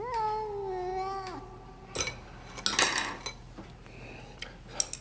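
A single long meow, about a second and a half, rising at the start, then held and sagging slightly. It is followed by a few sharp clinks and clatters of chopsticks against a ceramic bowl.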